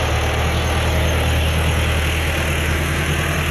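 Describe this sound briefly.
Landini diesel tractor engine running steadily under load while towing a trailer heavy with oil palm fruit bunches, easing slightly as it pulls away.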